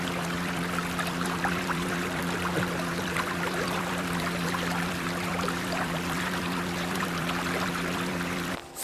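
Steady rushing and trickling of flowing water with a low, steady hum of several tones under it. Both cut off together near the end.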